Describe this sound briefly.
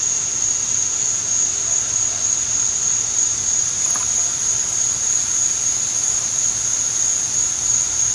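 A steady, high-pitched insect trill holding one unbroken pitch, over a faint low rumble.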